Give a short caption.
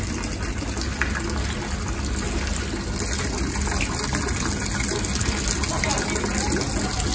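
Steady stream of water pouring from a pipe spout into a plastic tub, a continuous splashing trickle.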